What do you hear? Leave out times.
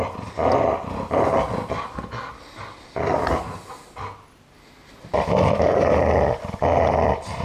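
Golden retriever growling in rough, repeated bursts while pulling on a rope toy in tug-of-war: playful growling, not aggression.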